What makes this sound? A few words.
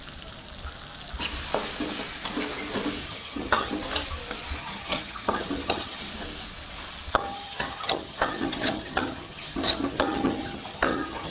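frying food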